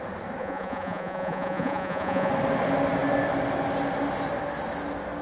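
NJ Transit ALP-45DP locomotive and multilevel coaches passing close by. The sound builds to a peak about halfway through, with a steady hum, then eases off. A brief high hiss comes near the end.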